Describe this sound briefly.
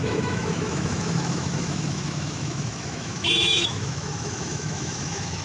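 Roadside traffic noise: vehicles passing, the noise swelling and fading several times.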